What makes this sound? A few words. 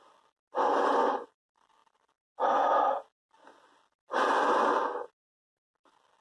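breathing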